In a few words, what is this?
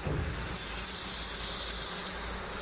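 pouring rice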